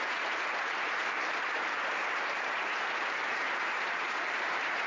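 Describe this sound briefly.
A large audience applauding steadily.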